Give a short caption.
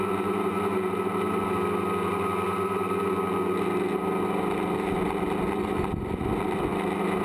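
Tricopter's electric motors and propellers whining steadily in several tones, heard from the onboard camera, the pitch drifting a little with throttle.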